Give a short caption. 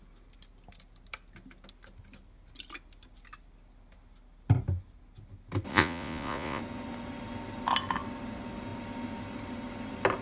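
Kitchen cooking sounds. A few faint ticks.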